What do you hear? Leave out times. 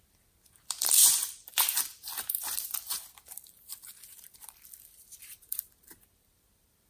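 Glossy slime being stretched and pulled apart by hand, giving crackling, tearing and popping sounds in two bursts.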